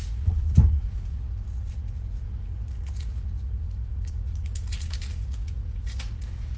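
Plastic wrapper being peeled and crinkled off a block of cheese by hand, in short scattered rustles, with a dull thump just under a second in.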